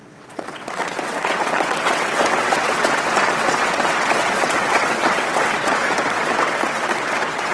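Large audience applauding, starting about half a second in, holding steady, then beginning to fade near the end.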